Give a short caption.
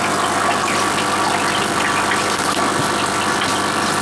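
Aquarium filter running: a steady motor hum with water trickling, and scattered small clicks.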